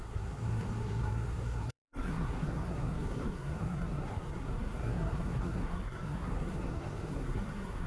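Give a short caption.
Kenworth road train's diesel engine running under way, a steady drone with heavy low rumble and road noise.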